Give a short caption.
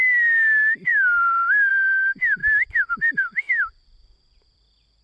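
A person whistling loudly, bird-like: one long slightly falling whistle.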